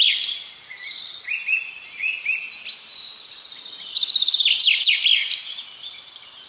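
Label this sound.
bird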